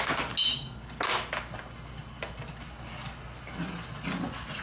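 A clear plastic water bottle crinkling as it is squeezed in a hand. There are bursts of sharp crackles at the start and again about a second later, then only faint handling noise.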